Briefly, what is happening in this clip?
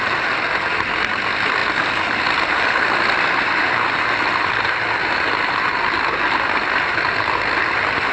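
Lima model diesel locomotive running on its metal track, heard close up: a steady whir of the electric motor and wheels on the rails.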